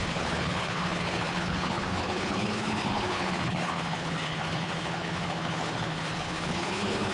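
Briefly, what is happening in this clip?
Maytag Satellite vacuum cleaner running steadily while vacuuming.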